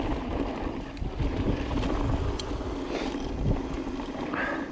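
Wind rushing over the microphone of a mountain bike rolling down a trail, with rumble and knocks from the ground and a steady low hum throughout. A brief squeak comes near the end.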